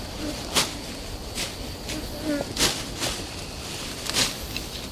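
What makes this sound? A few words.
plant stems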